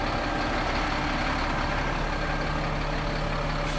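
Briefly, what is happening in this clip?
2001 Freightliner FL80 refuse truck's diesel engine idling steadily at an even pitch.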